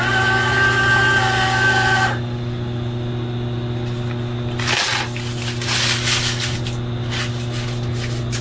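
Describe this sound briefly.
Georgia-Pacific enMotion touchless paper towel dispenser.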